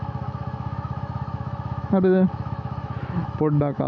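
A motorcycle engine idling, its firing pulses steady and even with no revving.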